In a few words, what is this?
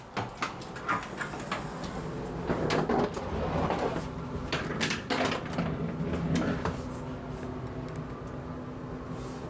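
elevator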